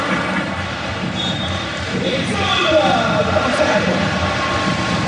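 Crowd noise in a packed basketball arena: a steady din of many voices, with a few louder indistinct voices standing out about halfway through and near the end.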